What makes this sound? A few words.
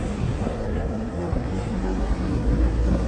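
traffic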